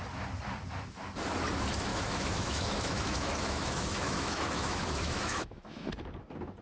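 Garden hose spray nozzle jetting water inside an empty plastic IBC tote, the spray hitting its walls. The spray starts about a second in and cuts off suddenly about a second and a half before the end.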